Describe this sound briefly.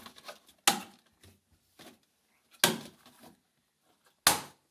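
Hard plastic clicks and knocks as the white plastic cover panel inside a Samsung refrigerator is handled and a small snap-in cover cap is pried off.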